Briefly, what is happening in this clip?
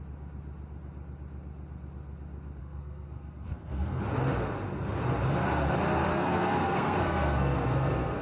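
Chevy S10's 4.3-litre V6 idling steadily.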